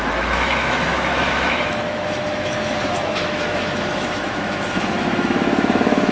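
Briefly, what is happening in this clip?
Diesel engine of a wheel loader running at work clearing rubble.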